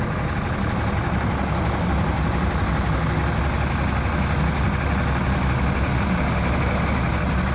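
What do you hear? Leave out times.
Strong wind in a snowstorm, rumbling on the phone's microphone, over a steady noise of road traffic.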